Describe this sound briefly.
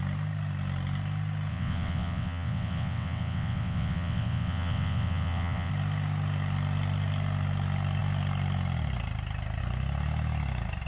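Kubota farm tractor's diesel engine running under load as it tills a flooded, muddy rice paddy.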